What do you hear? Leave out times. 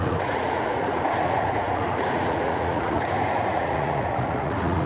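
Squash ball being hit again and again.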